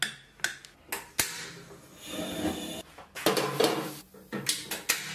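Metal clicking and clanking as the lid of a large aluminium pressure cooker is fitted and locked, then the knocks of a steel wok being handled on a gas hob. The knocks come singly and in quick clusters, with a short rougher scraping stretch near the middle.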